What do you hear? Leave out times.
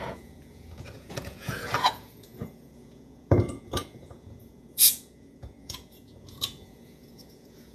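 Glass beer bottle and glass pint glass being handled and opened on a countertop.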